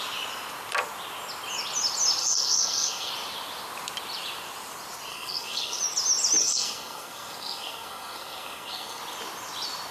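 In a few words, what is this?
bird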